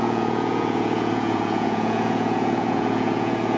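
Off-road vehicle's engine running at a steady, even pitch as it wades slowly through a flooded track.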